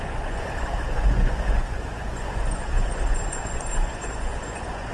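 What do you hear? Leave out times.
Steady rushing of river water flowing past a waterwheel turning in the current.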